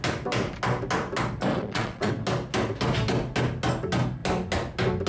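Body hammer striking the car's inner wheel-arch sheet metal in a steady run of sharp blows, about four a second, straightening the panel ready for a new quarter panel to be fitted.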